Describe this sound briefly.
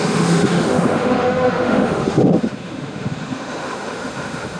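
Riding noise from an electric scooter following a small ATV down a paved street: wind and road rumble with a faint steady hum, and a few knocks.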